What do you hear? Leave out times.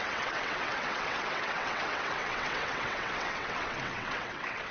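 Audience applauding.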